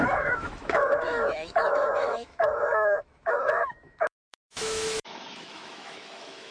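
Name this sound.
cries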